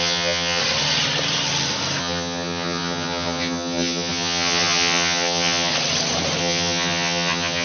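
Diesel engines of two MAN racing trucks running at speed as they pass at close range, a steady loud engine drone.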